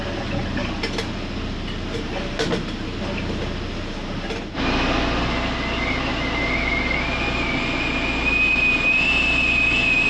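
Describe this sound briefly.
A stainless whistling kettle on an induction hob whistles.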